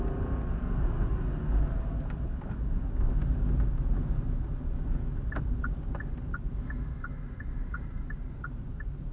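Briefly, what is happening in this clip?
Car engine and road rumble heard from inside the car through a dashcam.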